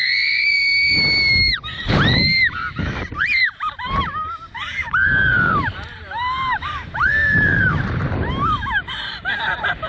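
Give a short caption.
Two riders screaming and laughing on a SlingShot reverse-bungee ride as they are flung skyward and bounce, in short rising-and-falling shrieks.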